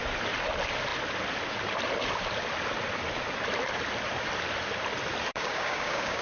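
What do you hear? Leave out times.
Running stream water, a steady rushing.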